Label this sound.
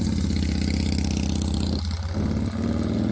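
motorcycle engine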